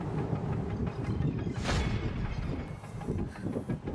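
Wind buffeting the microphone: an uneven low rumble, with a brief hiss about two seconds in.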